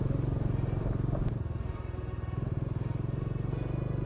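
Bajaj Dominar 400's single-cylinder engine running steadily as the motorcycle rides along a gravel track, easing off slightly about two seconds in.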